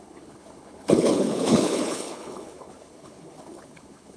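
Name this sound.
fish splash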